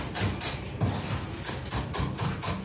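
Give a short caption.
Mason's trowel scraping and tapping wet cement mortar as it is smoothed onto a wooden-formed concrete sink counter.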